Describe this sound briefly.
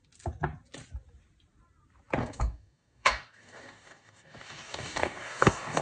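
Spatula scraping chocolate mousse from a bowl into a silicone piping bag.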